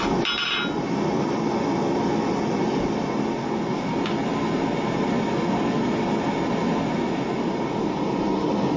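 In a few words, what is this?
hammer on anvil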